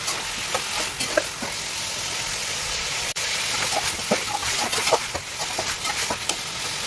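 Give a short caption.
Mutton pieces sizzling as they fry in hot oil in a metal karahi.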